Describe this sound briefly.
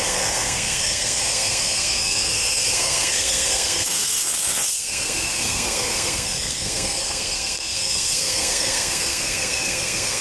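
Steady background hiss.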